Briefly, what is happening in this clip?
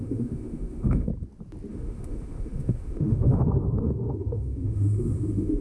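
Muffled underwater rumble of water against a camera housing, with scattered knocks and clicks from handling the gear.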